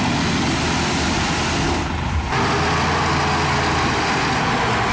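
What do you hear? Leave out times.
Heavy diesel earthmoving machinery running continuously, its engine note rising and falling under load, with a few short sharp noises.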